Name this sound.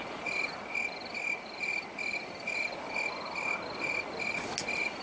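cricket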